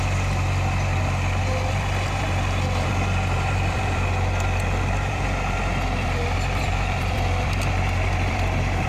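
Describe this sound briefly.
Diesel dump truck running as rock and gravel slide off its raised bed, with a few sharp knocks of falling stone.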